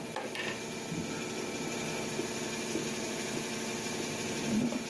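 A steady mechanical hum from an unseen motor, holding several steady tones at an even level, with a person's eating sounds over it: a short mouth sound as the spoon goes in at the start, chewing, and another short sound near the end.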